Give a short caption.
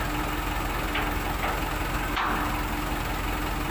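Engine idling steadily, with a few sharp knocks as the tank is being dismantled.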